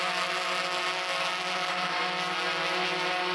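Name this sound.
drone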